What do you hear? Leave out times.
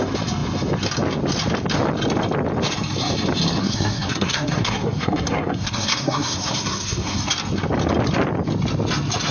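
JCB 3CX backhoe loader's diesel engine running steadily as the backhoe bucket digs through rocky ground.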